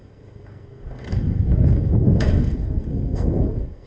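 Loud, irregular low rumbling and rustling on the camera's microphone, starting about a second in and cutting off suddenly near the end, with a sharp click about halfway through. It is the buffeting and handling noise of a body-worn camera as its wearer steps out through a doorway.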